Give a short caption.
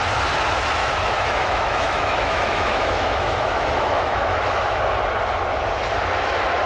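Airbus A350's Rolls-Royce Trent XWB engines on landing.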